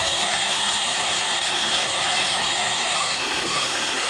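Power drill running steadily, boring a 7/8-inch auger bit through a wooden fence post.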